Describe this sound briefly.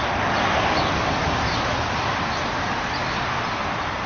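Melbourne SW6-class W class electric tram running on the tramway.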